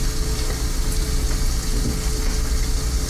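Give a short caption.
Bacon sizzling in a covered electric skillet, a steady crackle of frying fat.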